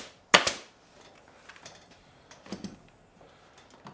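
Pneumatic staple gun firing twice, about half a second apart, each a sharp double snap as it drives a staple through webbing into the wooden seat frame. Then soft handling and small clicks as the webbing and tools are moved.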